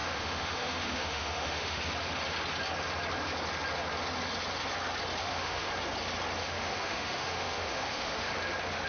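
Gold-mining trommel plant running: a loud, steady rattling clatter of gravel with a low engine hum underneath.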